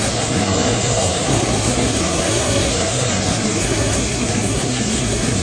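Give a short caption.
Hot air balloon's propane burner firing.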